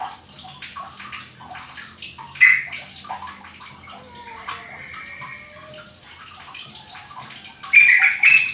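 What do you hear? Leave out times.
Yellow-vented bulbul (trucukan) calling.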